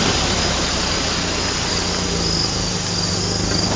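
Steady high-pitched insect chirring, typical of crickets in woodland, with a low steady hum underneath.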